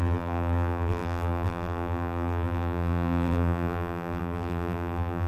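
A car driving at speed, heard from inside the cabin: a steady low engine and road-noise drone. Its pitch drops slightly about halfway through.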